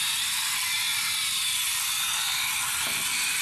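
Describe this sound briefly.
Battery-powered tin bump-and-go police jeep toy made by Daiya.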